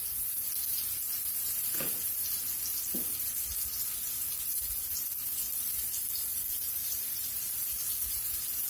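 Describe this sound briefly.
Cube steaks sizzling steadily as they sear in butter and vegetable oil in a stainless steel skillet.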